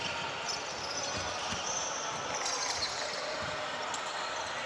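A basketball bouncing on the court during a game: irregular short thuds over steady background noise.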